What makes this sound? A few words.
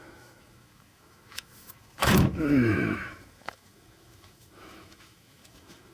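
truck door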